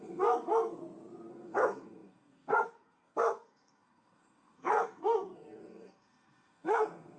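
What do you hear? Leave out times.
Dogs barking in repeated bouts, sharp barks in runs of two or three mixed with longer, lower drawn-out barks, with short quiet gaps between bouts.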